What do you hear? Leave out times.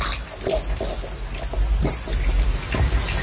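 A Pomeranian gnawing and crunching on a duck cartilage-bone chew treat held between its paws, with irregular crunches and clicks of teeth on bone. The sound is picked up close by an earphone microphone lying on the floor.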